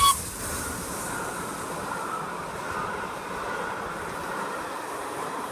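Peppercorn A1 three-cylinder steam locomotive 60163 Tornado passing close beneath, loudest in the first half-second, then its train of coaches rolling by with a steady rumble and a faint wavering wheel squeal.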